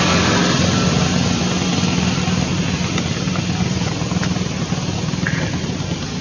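A motor running with a steady low hum, slowly fading away.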